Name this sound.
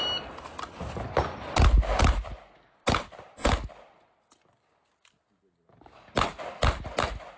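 pistol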